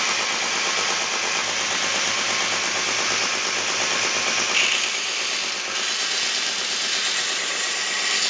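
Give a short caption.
Homemade belt grinder running, its abrasive belt sanding the wooden handle scales of a knife pressed against the platen: a steady, loud, hissing grind, with a few short dips now and then.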